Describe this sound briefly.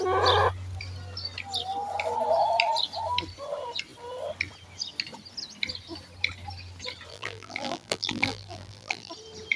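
Free-range Sasso chickens clucking softly while they forage.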